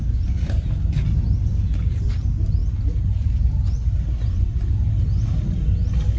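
An infant long-tailed macaque gives short, high, rising squeaks every second or so over a steady low rumble.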